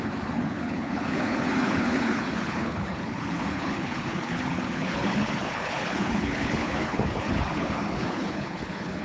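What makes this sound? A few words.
garbage truck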